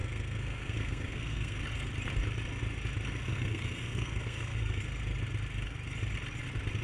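Single-cylinder Honda ATV engine running steadily under way on a trail ride.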